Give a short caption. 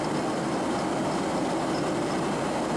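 Steady in-flight cabin noise of a Boeing 767-300ER, heard from a window seat beside the wing engine: a constant engine drone blended with rushing airflow.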